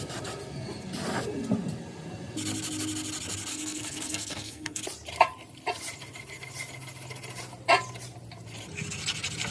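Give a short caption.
Sandpaper rubbed by hand over the painted steel fuel tank of a Minsk 125 motorcycle: a steady, scratchy rubbing, with a couple of sharp knocks.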